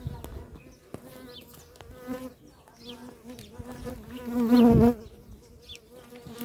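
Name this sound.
fly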